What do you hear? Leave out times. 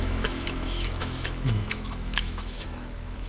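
Close-miked mouth sounds of a man eating rice and boiled fish by hand: chewing and lip-smacking as a scatter of wet clicks.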